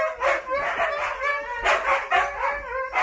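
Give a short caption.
Huskies howling and yipping together.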